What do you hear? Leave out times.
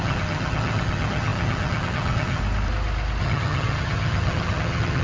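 2003 Dodge pickup's engine idling steadily.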